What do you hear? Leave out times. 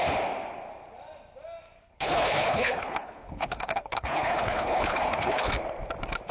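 AR-style semi-automatic rifle fired right beside the microphone, very loud.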